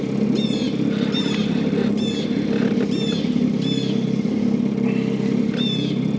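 Small outboard motor on a canoe running steadily at low speed. Over it, a short high chirp repeats about once a second.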